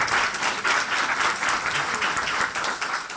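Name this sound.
audience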